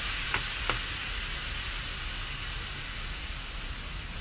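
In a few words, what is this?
spray can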